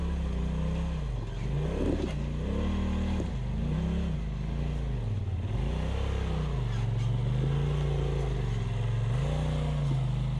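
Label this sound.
UTV engine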